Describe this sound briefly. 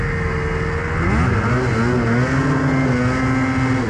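Snowmobile engine revving hard as the sled churns through deep snow, digging itself a pit.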